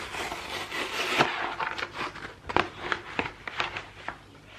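Kraft cardboard mailer envelope being torn open by hand: a ripping of paper for about the first second and a half, then scattered crackles and taps as the torn flap is pulled back.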